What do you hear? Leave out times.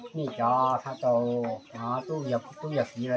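An older man's voice chanting in drawn-out phrases held on a steady pitch.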